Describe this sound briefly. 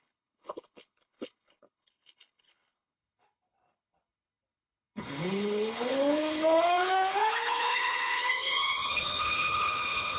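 Leopard LBP2860 2550KV brushless motor spinning a 6x6 Graupner CAM Speed propeller on a bench test, after some faint handling clicks.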